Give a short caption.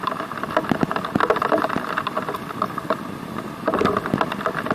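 Dirt bike engine running along a rough trail, picked up by an onboard camera, with frequent sharp knocks and rattles from the bike over the ground.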